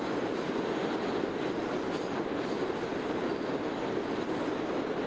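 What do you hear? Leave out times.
R160 subway train running through the station on the express track without stopping: a loud, steady rumble of steel wheels on rail.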